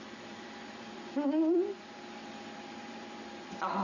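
A woman's short wordless cooing sound, rising and wavering in pitch, about one and a half seconds in, over a steady low room hum; another brief vocal sound starts just before the end.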